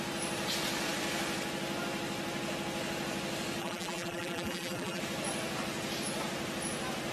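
Steady hum of a running electric machine motor, with constant low tones and a fast, even pulsing under it, as of an industrial sewing machine idling. A faint click about half a second in.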